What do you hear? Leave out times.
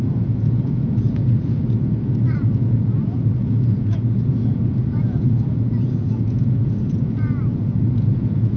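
Steady low cabin noise of an Airbus A330-300 on descent, airflow and its Rolls-Royce Trent 772B engines heard from a window seat inside the cabin.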